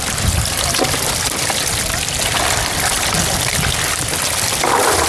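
Water running down a cut in a mud bank and pouring into a bamboo fish-catching basket: a steady trickling pour with small scattered splashes, briefly louder about four and a half seconds in.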